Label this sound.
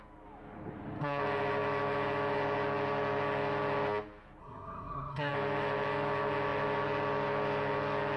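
ship horn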